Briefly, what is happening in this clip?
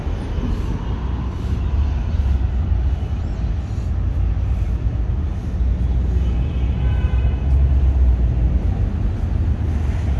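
City street traffic: buses, trucks and cars passing with a steady low engine rumble.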